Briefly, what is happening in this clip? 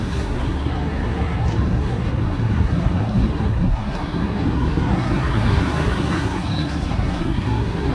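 Steady street traffic noise, a continuous low rumble of passing vehicles.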